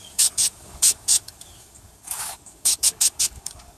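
Aerosol can of silver caliper paint spraying in a quick series of short hissing bursts, about eight of them.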